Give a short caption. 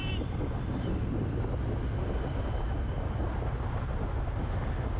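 Steady wind rush and road noise on an action camera's microphone riding on a moving two-wheeler through city traffic.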